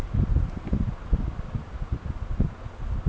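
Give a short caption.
Irregular low rumbling and bumping of something rubbing and knocking against the microphone, with no voice.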